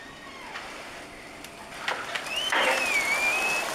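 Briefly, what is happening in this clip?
Hail and rain falling steadily on paving and grass.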